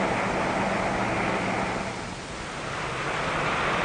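Lockheed Hercules's four turboprop engines running: a steady drone with a low hum. The sound dips about two seconds in and then builds back up.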